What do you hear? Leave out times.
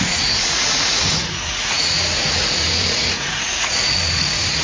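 Electric power tool running hard as it breaks out old cement from a steel boat's bilge.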